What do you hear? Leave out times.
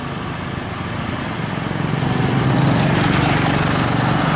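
Scania R580's V8 diesel engine pulling a heavy excavator-bucket load, growing steadily louder as the truck comes closer.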